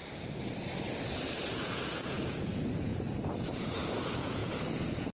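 Small waves washing onto a sandy shore, a steady rushing surf, with wind buffeting the microphone. The sound drops out for a split second near the end and comes straight back.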